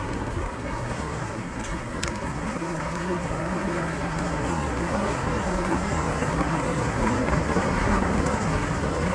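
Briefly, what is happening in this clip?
Motorcycle engine running at a steady cruise over a constant rush of wind and road noise.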